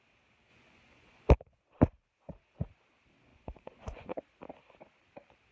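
A string of sharp knocks and bumps from the phone and the toys being handled. Two loud ones come about one and a half seconds in, then a quick cluster of lighter taps around four seconds, then a few scattered taps.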